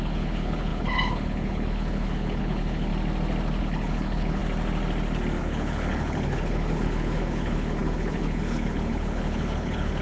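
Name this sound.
tractor engine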